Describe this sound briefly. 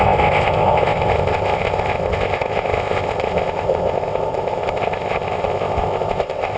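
Steady wind and road rush on a bicycle-mounted camera's microphone as the rider goes along at road-race speed, roughly 19 to 28 mph.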